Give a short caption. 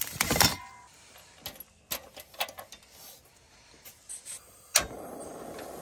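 Camp cooking gear being handled: scattered clicks, knocks and clatter of metal and plastic.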